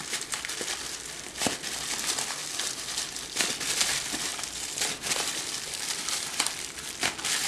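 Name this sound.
plastic wrap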